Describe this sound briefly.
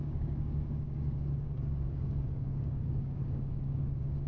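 Fuso self-loader truck's diesel engine running under load, heard from inside the cab as a steady low drone.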